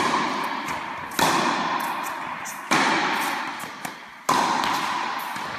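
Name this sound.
tennis ball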